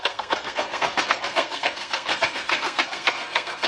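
A plastic poly mailer being shaken rapidly and steadily beside the ear: the plastic crinkles and the contents rattle inside with each stroke.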